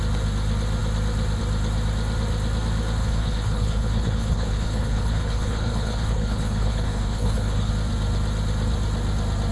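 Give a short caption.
Porsche Cayman S race car's 3.6-litre flat-six idling steadily, heard at the rear exhaust, with a few brief ticks.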